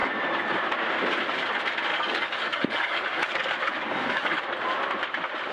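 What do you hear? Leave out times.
A Subaru Impreza rally car heard from inside the cabin at speed on gravel. The engine's pitch rises and falls repeatedly as it revs through the gears, over steady tyre and gravel noise with many small clicks of stones.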